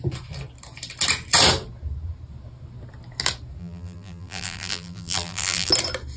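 A piece of clear tape crinkling and crackling as fingers handle it and press it onto a chrome pop-up sink stopper cap that is stuck shut. There is a sharp crackle about one and a half seconds in, then a run of short crinkles and taps near the end.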